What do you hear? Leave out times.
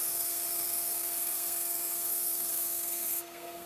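Grizzly 1x30 belt sander with a fresh 120-grit belt grinding a machete's steel edge freehand.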